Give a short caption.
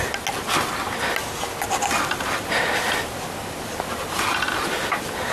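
Small engine turned over slowly by hand at its flywheel screen.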